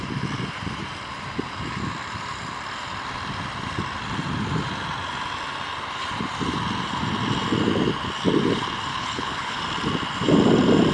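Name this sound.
tractor engine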